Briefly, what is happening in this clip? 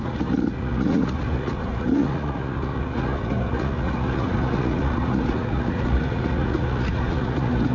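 2019 KTM 250 XC two-stroke dirt bike engine running under throttle, the revs rising and falling.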